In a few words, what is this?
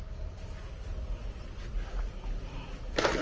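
light switch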